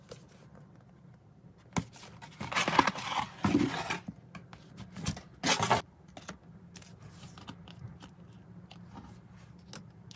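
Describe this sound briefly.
Paperback books and cardboard packaging being handled and unpacked: several bursts of rustling, sliding and crinkling paper and card, with light taps in between.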